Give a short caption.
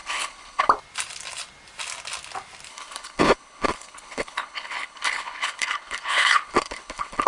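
Handling of an earbud charging case and its packaging: four sharp clicks or knocks spread through, with softer taps between them. In the latter part, paper crinkling and rustling as a small paper wrapper is unfolded.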